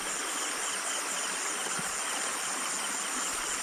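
Steady high, pulsing trill of night insects such as crickets, over the even rush of a flowing stream.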